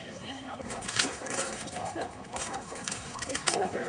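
Rattan swords striking shields and armour in SCA heavy combat: four sharp cracks, the loudest about a second in, over people talking close by.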